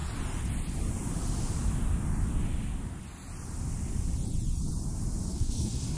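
Noise-ambient soundscape: a dense, crackling low rumble under a hiss that swells and fades in slow waves, dipping briefly about midway.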